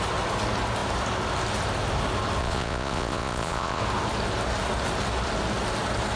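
Chicken in a thick tomato sauce sizzling and bubbling in a steel wok: a steady crackle with faint scattered pops.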